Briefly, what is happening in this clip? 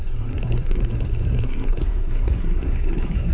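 Car driving at steady speed: a continuous low rumble of engine, tyre and wind noise picked up by a car-mounted action camera.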